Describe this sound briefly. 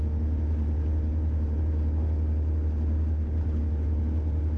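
A small metal motorboat's engine running steadily as the boat moves across open water, a constant low drone with no change in speed.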